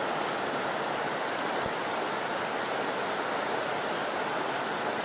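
Steady rush of a shallow river running over rocks and a small rapid, with faint high clicks scattered through it and a brief faint chirp about halfway through.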